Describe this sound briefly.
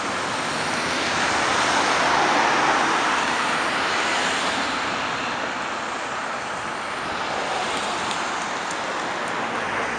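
Busy city street traffic.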